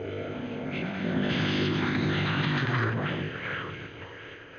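Propeller aircraft flying past: the engine drone swells, drops in pitch as it passes, then fades away.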